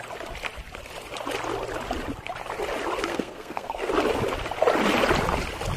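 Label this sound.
wading water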